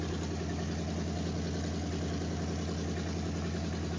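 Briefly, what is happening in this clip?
1979 Chevrolet Monza Spyder's engine, fitted with Edelbrock valve covers, idling steadily at an even speed.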